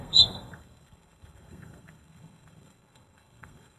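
Sprint start on a track: the end of a loud shouted start command, falling in pitch, then a brief high-pitched whistle-like blast about half a second in. After that only faint low background noise with scattered faint ticks as the runners go.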